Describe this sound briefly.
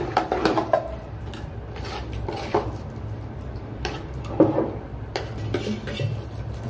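A spoon stirring and scraping curd rice in an aluminium pressure cooker, clinking and knocking against the pot's sides.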